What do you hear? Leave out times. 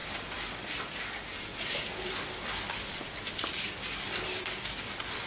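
Quick back-and-forth scrubbing strokes of a small hand tool rubbing along a carriage wheel's tyre hoop, a faint scratchy rasp.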